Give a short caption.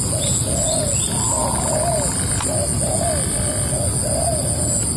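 Doves cooing over and over in short, low phrases.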